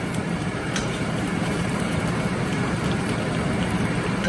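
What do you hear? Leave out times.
Potato fries sizzling in hot oil while being turned with a metal slotted spoon and tongs; the sizzle grows slightly louder, with a few light clicks of metal utensils against the pan.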